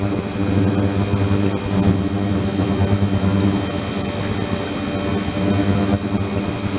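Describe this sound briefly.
Ultrasonic cleaning tank with circulating water running: a steady hum of many fixed tones over a hiss.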